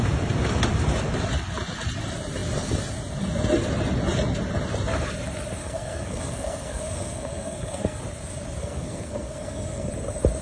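A van's engine running steadily with a constant whine as it pushes through flowing flood mud, over a low rushing rumble. A single sharp knock near the end.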